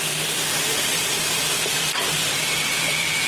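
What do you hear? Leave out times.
Class 64 steam tank locomotive 64 518 hissing steam.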